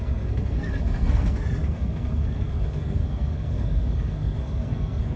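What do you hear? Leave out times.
Steady low rumble of a car driving at road speed, heard from inside its cabin: engine and tyre noise.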